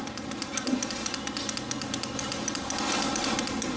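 Students writing on paper worksheets: many small, irregular taps and scratches of pens and pencils over a low, steady room hum.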